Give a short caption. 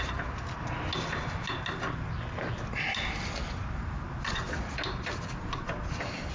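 Irregular light metallic clicks and knocks.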